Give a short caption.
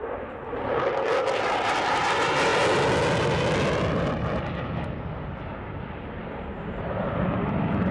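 Jet noise from a Saab JAS 39 Gripen's single afterburning turbofan as the fighter manoeuvres overhead, with a sweeping, phasing quality.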